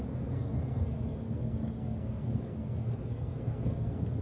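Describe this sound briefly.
Steady low rumble of tyre and engine noise heard inside a moving vehicle at road speed, with a faint steady hum and a couple of small knocks.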